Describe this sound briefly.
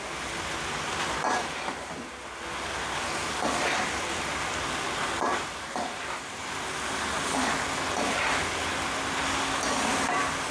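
Stir-fried noodles and vegetables sizzling in a hot metal wok while a spatula tosses and mixes them.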